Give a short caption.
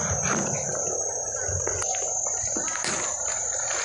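Steady high-pitched insect chorus of tropical forest crickets, over faint rustling of footsteps through leaf litter.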